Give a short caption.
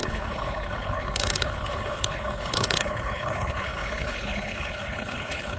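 Huina 1550 RC excavator's small electric gear motors whining steadily as the boom, arm and bucket move.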